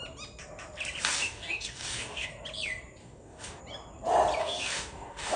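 Common myna calling: a quick run of varied whistled, gliding and clicking notes, then two louder, lower, harsher sounds near the end.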